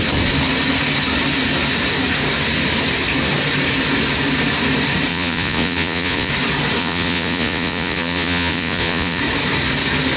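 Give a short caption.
Steady rush of running water from a bath tap.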